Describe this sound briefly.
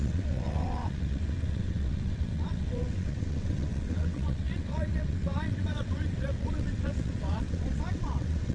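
Quad bike (ATV) engine idling steadily close by, with people talking in the background.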